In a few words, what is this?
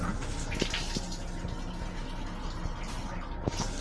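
faucet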